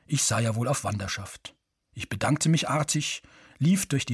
mariental-dorf - in der klosterkirche
Produktion: Deutschlandradio Kultur/Norddeutscher Rundfunk 2009
Mariental, Germany, 8 August